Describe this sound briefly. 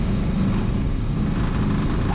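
Cessna 172 cabin noise: the piston engine and propeller droning steadily with rushing air.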